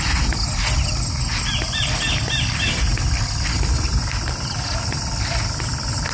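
Rural field ambience: a steady high insect hum over a low wind rumble on the microphone, with a short run of faint chirps a little over one and a half seconds in.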